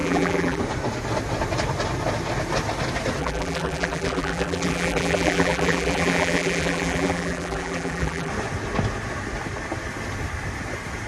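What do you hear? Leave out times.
Foam wash brushes of a Belanger tunnel car wash scrubbing and slapping against the car's glass and body with water spraying, heard from inside the car's cabin.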